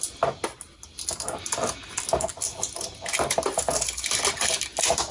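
Fingernails picking and scratching at the sticker seal on the edge of a metal colored-pencil tin, making irregular light clicks and scrapes. A louder run of clicks comes near the end as the sticker is peeled away.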